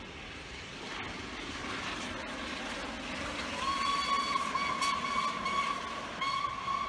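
Steam whistle of the Peppercorn A1 Pacific steam locomotive 60163 Tornado: one long blast of about two and a half seconds on a single note, a brief break, then a short blast. Under it is the rising noise of the approaching train.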